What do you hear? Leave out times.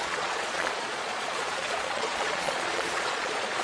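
Steady rush of a flowing river, open water running and trickling past an icy bank.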